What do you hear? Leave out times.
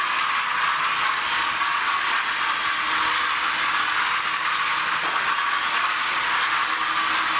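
Small toy remote-control helicopter's electric motors and rotor blades whirring steadily in flight.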